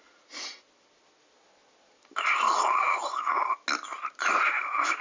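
A person's breathy, whispery voice sounds with no clear words: one short burst near the start, then a longer run from about halfway through.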